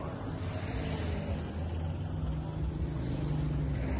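Road traffic: car engines running in slow traffic close by, with wind buffeting the microphone. A low engine hum strengthens and rises slightly in pitch near the end. A brief dropout comes just after the start.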